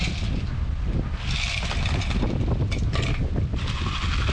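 Wind buffeting the microphone: a loud, steady low rumble, with several bursts of rustling hiss over it.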